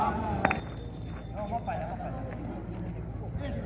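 A thrown metal playing piece lands with one sharp clink that rings on briefly, with men's voices around it.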